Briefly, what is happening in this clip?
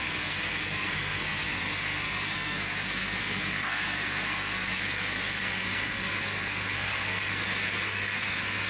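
Automatic bottle filling and capping machine running.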